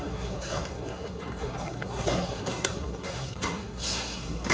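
A metal ladle stirs thick boiling stew in a metal pot, with a few scrapes and clinks against the pot and one sharp click about two and a half seconds in, over a steady low hum.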